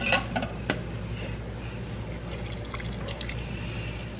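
Two light clinks in the first second, then lemon halves squeezed by hand, the juice dripping into a slow cooker of chicken in broth.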